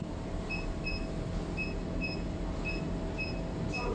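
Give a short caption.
JL-25KW induction melting furnace running with a crucible in its water-cooled coil.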